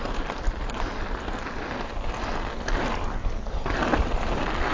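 Mountain bike riding fast downhill over a rocky trail: tyres rolling and crunching on rock and gravel, with small rattles and knocks from the bike.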